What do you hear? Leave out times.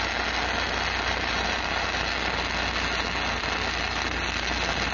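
Self-shielded flux-cored arc welding (NR-212 wire, vertical up).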